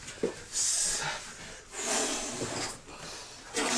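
A man breathing hard through a vigorous bodyweight workout, with three forceful huffing exhalations about a second and a half apart.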